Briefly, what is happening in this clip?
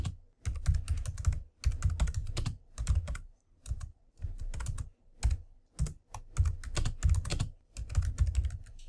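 Typing on a computer keyboard: quick runs of key clicks broken by short pauses between words and lines.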